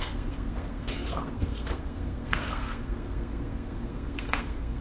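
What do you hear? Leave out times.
Chef's knife and fork carving a charred spatchcocked chicken on a plastic cutting board: scattered clicks, scrapes and knocks of the blade and tines.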